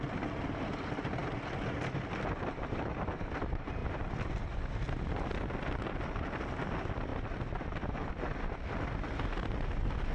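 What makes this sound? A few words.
roller coaster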